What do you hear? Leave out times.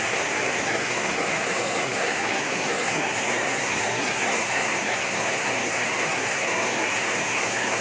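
Torrential rain pouring steadily onto a flooded street and roofs, a constant even rush of water.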